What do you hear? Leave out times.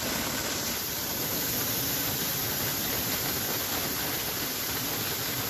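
Engine-driven corn sheller running loudly and steadily while it shells maize.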